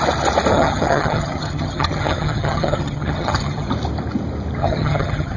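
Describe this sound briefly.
Dogs wading and splashing in shallow lake water.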